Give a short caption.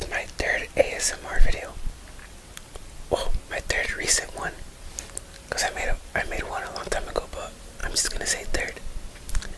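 A man whispering close to the microphone, with a few sharp pops on the strongest sounds.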